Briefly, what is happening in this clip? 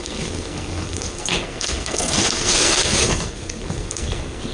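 Dry grass packing straw rustling and crackling in a cardboard box as hands press mangoes into it, in several short bursts.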